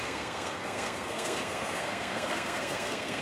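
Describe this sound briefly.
Freight train's container flatcars rolling past, the steel wheels running steadily over the rails.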